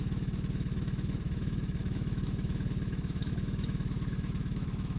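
A boat's outboard motor running steadily, with a rapid, even engine pulse.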